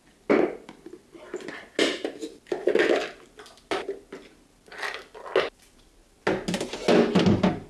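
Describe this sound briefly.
A cloth wiping and rubbing over a refrigerator's plastic inner door and walls, in irregular scrubbing strokes with brief pauses.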